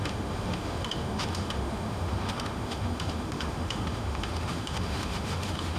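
Small irregular clicks and taps of plastic and metal as hands fit the fuel return-line connectors onto the injectors of a 2.2-litre diesel engine, over a low steady hum.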